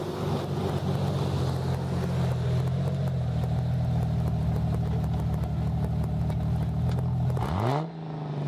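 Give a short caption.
Jeep Cherokee XJ engine breathing through an APN header, high-flow cat and MagnaFlow Magnapack muffler.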